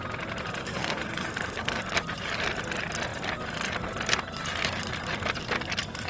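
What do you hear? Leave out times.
Domestic cat purring steadily close to the microphone, a continuous low pulsing rumble, with scattered sharp clicks over it.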